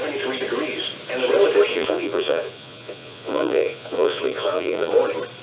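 Speech only: the NOAA Weather Radio broadcast voice reading the local weather observation and forecast through a small radio speaker, in phrases with short pauses.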